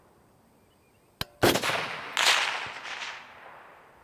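Suppressed DRD Paratus 16-inch .308 Winchester rifle firing a single shot about one and a half seconds in, just after a short sharp click. The report rolls away and fades over the next two seconds.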